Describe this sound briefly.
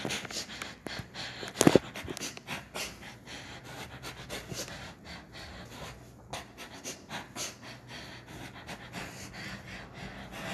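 A person breathing hard close to the microphone.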